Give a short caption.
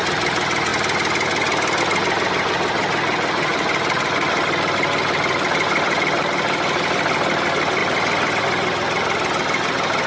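Engine idling steadily, like a tractor engine.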